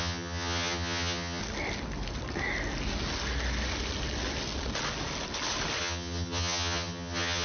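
Plastic freezer bag worn as a glove crinkling in irregular bursts of rustling as a plastic comb is worked through a dye-covered strand of hair.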